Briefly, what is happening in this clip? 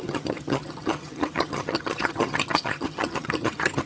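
Close-miked eating of a crisp pastry with a sesame crust: crackly crunching bites and chewing throughout, with louder crunches now and then.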